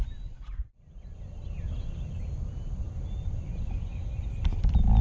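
Outdoor spring morning: wind rumbling on the microphone with songbirds chirping all through. The sound drops out for an instant about a second in, and near the end a wild turkey gobbles briefly.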